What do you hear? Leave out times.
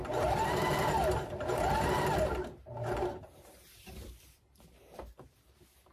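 Singer electric sewing machine stitching the coiled fabric strips of a jelly roll rug, running in short bursts that each speed up and slow down as the foot pedal is pressed and eased.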